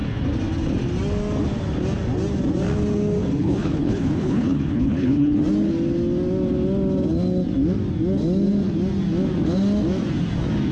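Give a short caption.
Several MX2 motocross bikes' engines running together in a dense, steady drone.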